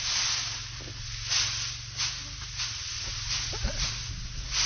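Dry hay swishing and rustling as forkfuls are lifted and tossed onto a haycock with pitchforks, about four separate swishes, the loudest about one and a half seconds in and near the end.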